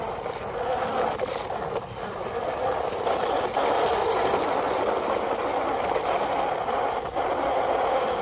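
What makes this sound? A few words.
toy truck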